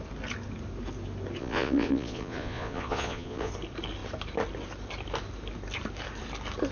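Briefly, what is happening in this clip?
Close eating sounds: chewing and biting of crisp Caesar salad and barbecue riblets, with scattered soft crunches and clicks.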